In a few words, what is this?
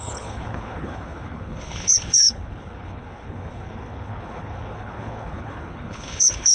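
kingfisher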